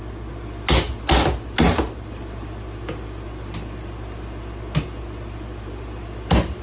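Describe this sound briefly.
About twenty hammer blows on an old hair dryer being broken apart.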